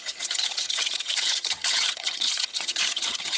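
Foil trading-card pack being torn open by hand: a dense, continuous crinkle and crackle of the foil wrapper, with tearing.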